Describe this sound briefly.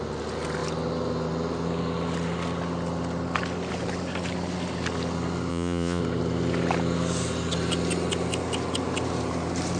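Tractor engine running steadily in the field.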